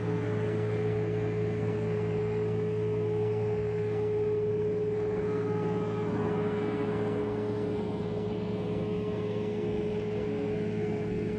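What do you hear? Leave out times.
Diesel engines of asphalt paving equipment, a Roadtec material transfer vehicle and a paver, running steadily under load with a low hum.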